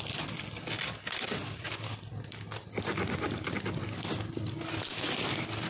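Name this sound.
brush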